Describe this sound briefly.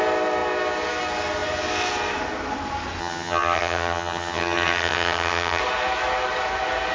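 Norfolk Southern diesel freight locomotive's multi-chime air horn, a Nathan K5LA, sounding for a road crossing as the locomotives pass.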